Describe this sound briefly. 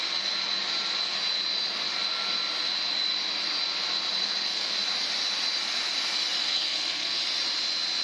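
PVC trunking extrusion line running: a steady, loud machinery noise with a constant high whine.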